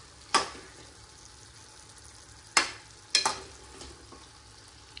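A spoon stirring cooked bottle-gourd bhaji in a pan over a low steady sizzle, with four sharp knocks of the spoon against the pan: one about half a second in and three close together around three seconds in.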